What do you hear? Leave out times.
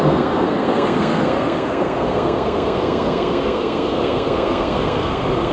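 Sea waves breaking and washing over shoreline rocks.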